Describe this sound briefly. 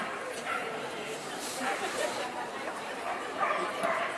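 Dogs barking and yipping over the continuous chatter of a crowd, with a few sharper yelps standing out now and then.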